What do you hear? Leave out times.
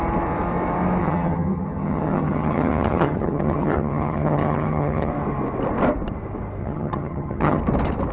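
Race car engine, heard from inside the car, revving hard with its pitch climbing and dropping again and again as it accelerates and shifts gears on a dirt course. Sharp knocks of stones and bumps hitting the car are scattered throughout.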